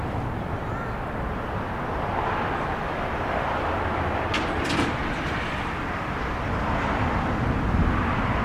Lane Motor Museum, Nashville, Tennessee, USA - Lane Motor Museum
Outside Lane Motor Museum
Tennessee, United States, 14 March 2022